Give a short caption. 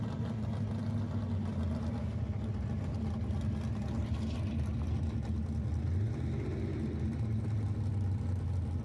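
Fox-body Mustang drag car's 460 big-block V8 idling.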